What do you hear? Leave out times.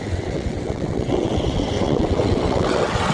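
Small sea waves breaking at the shoreline and washing up over sand.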